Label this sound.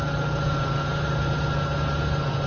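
engine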